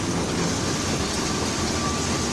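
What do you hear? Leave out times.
Tractor-driven wheat thresher running steadily as wheat sheaves are fed in: a loud, unbroken mechanical din with the tractor's engine beneath it and a thin steady whine.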